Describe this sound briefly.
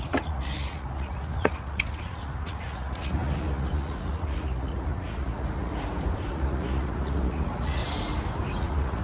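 A steady, high-pitched chorus of crickets running unbroken.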